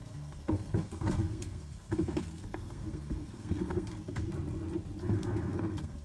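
Diced onions sizzling in olive oil in a frying pan, with a utensil stirring and knocking against the pan several times in the first couple of seconds.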